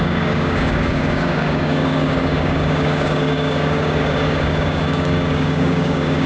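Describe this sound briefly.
Kubota BX23S subcompact tractor's three-cylinder diesel engine running steadily under load while its mid-mount mower cuts grass.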